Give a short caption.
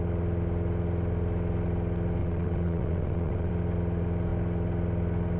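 Grumman AA-5-series light airplane's piston engine running steadily at low power, its pitch holding constant.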